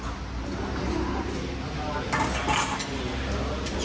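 Kitchen utensils and crockery clinking and clattering at a cooking counter, with the loudest burst of clatter about two and a half seconds in, over a steady low hum.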